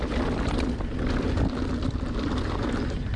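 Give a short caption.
Mountain bike, a YT Capra, descending a rough, rocky trail at speed: wind rushing over the camera microphone and tyres rolling over rock and dirt, with frequent knocks and clatter from the bike over rough ground and a steady hum beneath.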